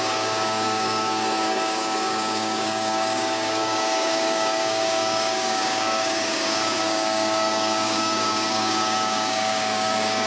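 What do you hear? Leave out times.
Oleo-Mac MB 90 backpack power mist blower running steadily: its two-stroke engine at a constant high speed, with the rush of air through the blower tube as it sprays mist.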